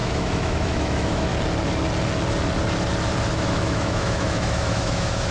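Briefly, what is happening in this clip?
A 29-foot Baja Outlaw performance boat's engine running hard at speed.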